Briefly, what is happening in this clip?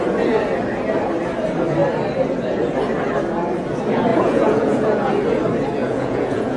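Steady, indistinct chatter of many shoppers' voices blending into a general murmur in a large store.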